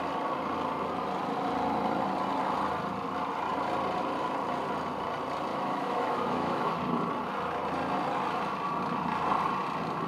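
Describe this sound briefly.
Oreck Orbiter orbital floor machine running steadily, its bonnet pad scrubbing carpet.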